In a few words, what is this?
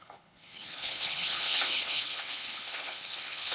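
frying food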